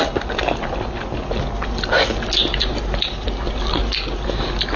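A person slurping and chewing luosifen rice noodles in broth: a short slurp as it opens and another about two seconds in, then wet chewing with small mouth clicks.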